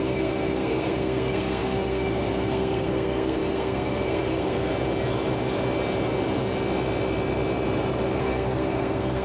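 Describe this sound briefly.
Jet engine cabin noise of a Boeing 757-200 in flight, heard from inside the cabin at a window seat over the wing. It is a steady drone of engine and rushing air, with a constant hum of engine tones running under it.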